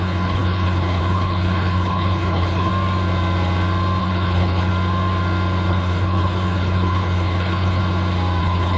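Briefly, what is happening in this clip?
Oliver 77 tractor's six-cylinder engine running at a steady, unchanging speed under the load of pulling a plow through the soil.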